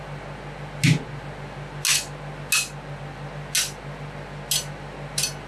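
Metal spatulas striking the steel plate of a rolled ice cream freezer: six sharp clacks at uneven spacing, as ingredients are smashed and chopped into the cream. A steady low hum runs underneath.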